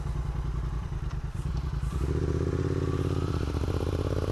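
2016 Triumph Thruxton 1200's 1200 cc parallel-twin engine running under the rider through aftermarket Vance & Hines exhaust pipes. About two seconds in it pulls harder, getting fuller and a little louder, with its pitch rising slowly.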